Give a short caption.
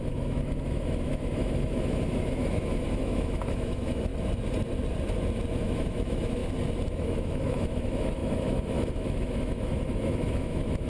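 Steady, loud rumble of a Porsche's engine and road noise heard from inside the cabin at speed on a track, with no clear rise or fall in pitch.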